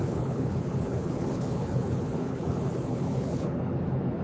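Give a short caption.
Compressed-air paint spray gun hissing steadily as it sprays clear coat onto a truck's bed side.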